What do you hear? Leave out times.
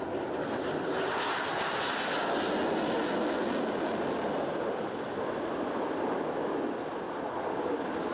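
Jet noise of Dassault Rafale M fighters, with their twin Snecma M88 turbofans, flying by.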